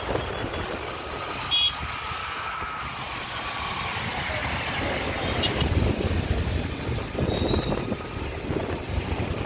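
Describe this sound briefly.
Motorcycle riding through busy town traffic: a steady mix of engine, tyre and wind noise with passing vehicles, and a few short high beeps or horn toots.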